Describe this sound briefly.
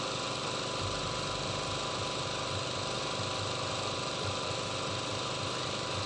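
An engine running steadily.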